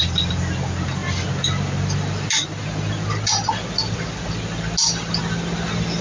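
Sharp metallic clinks and taps of parts and tools being handled on a Mitsubishi 4DR5 diesel engine, the loudest about two and a half, three and a half and five seconds in. A steady low hum runs under them.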